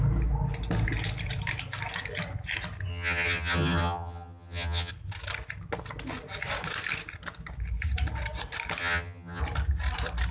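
Small scissors snipping and clicking in an irregular series as leftover ends are trimmed on a freshly rewound metal cut-off machine armature, with a brief lull about halfway.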